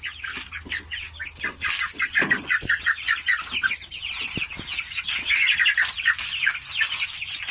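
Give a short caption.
Young chickens squawking and clucking in alarm with wings flapping as they are grabbed by hand in a coop.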